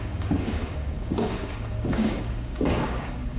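Footsteps on bare old wooden floorboards in an empty room: about five steps at a slow walking pace, the last the loudest.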